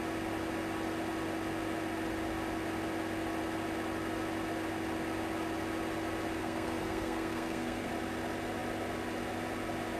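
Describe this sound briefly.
Steady electrical hum with an even hiss beneath it, unchanging throughout.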